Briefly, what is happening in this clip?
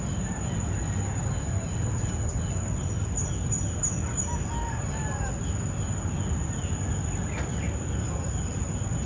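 Dusk ambience of a steady high-pitched insect trill over a low rumble.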